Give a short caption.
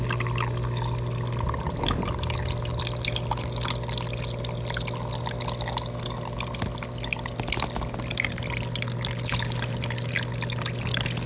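Small vivarium waterfall trickling down rock into a shallow pebble pool, with many small drips and splashes ticking steadily, over a steady low hum.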